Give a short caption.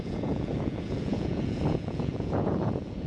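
2003 Mack truck tractor driving slowly across a gravel yard, its diesel engine running, with wind buffeting the microphone.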